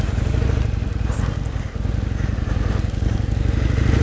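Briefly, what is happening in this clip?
Harley-Davidson Sportster 883 Superlow's air-cooled V-twin engine running under way.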